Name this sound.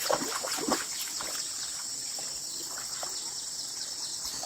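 rooster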